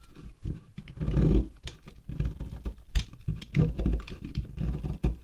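Serrated knife scraping shavings off a white-and-green wax candle in short, irregular strokes, the wax crackling and crumbling as flakes drop onto the pile below. The strongest stroke comes about a second in.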